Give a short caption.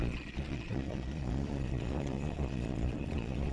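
Wind buffeting the microphone of a camera on a moving mountain bike, over the low rumble of riding on rough ground, with a faint steady high tone underneath.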